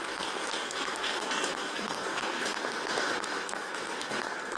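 Audience applauding, with one person's claps close by standing out, sharp and even at about three a second.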